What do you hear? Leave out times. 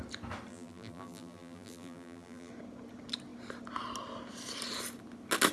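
A person chewing a mouthful of spaghetti and meatballs close to the microphone, with scattered small mouth clicks.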